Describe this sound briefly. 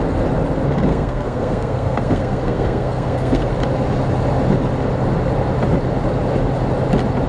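A diesel local train heard from inside a passenger car while running: a steady rumble of wheels on rail with scattered clicks from the rail joints.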